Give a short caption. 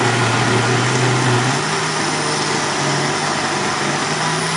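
Electric countertop blender running steadily, grinding a wet paste of chillies, garlic, shallots and galangal with water.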